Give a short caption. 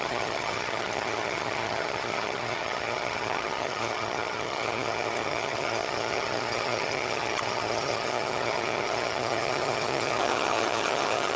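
DR class 118 (V 180) diesel-hydraulic locomotive running.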